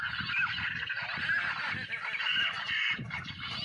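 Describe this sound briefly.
Waterfowl calling: many short honking calls, repeating and overlapping, over a low rumble.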